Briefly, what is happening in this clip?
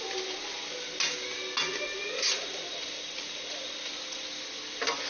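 Sliced onions sizzling in hot oil in a black karahi, stirred with a long flat metal spatula.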